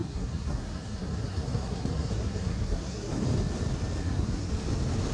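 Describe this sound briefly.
Yamaha YZF600R's inline-four engine accelerating onto the highway.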